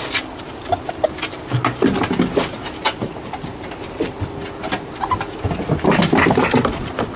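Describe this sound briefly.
Corgi puppy moving about on wooden deck steps.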